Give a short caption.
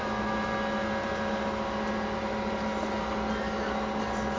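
Steady electrical hum, with a low buzz and several higher steady tones over it.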